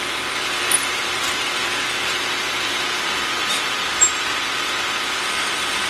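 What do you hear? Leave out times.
Milling machine spindle running while an end mill cuts hex flats on a steel stud, a steady mechanical whine with a few sharp ticks.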